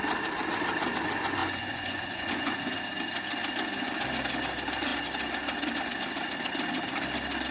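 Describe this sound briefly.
Electric chaff cutter running, its motor driving the bladed flywheel through a belt as it chops napier grass stalks, with a steady hum over a fast, even chopping rhythm.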